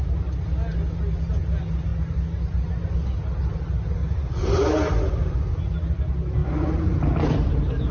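Supercar engine running with a steady low rumble, blipped in short revs about four and a half seconds in and again near the end, with people talking around it.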